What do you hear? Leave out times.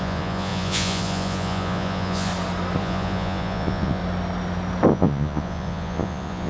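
Diesel locomotive of a GO commuter train running steadily, a low even hum.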